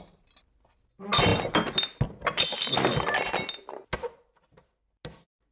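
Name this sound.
dishes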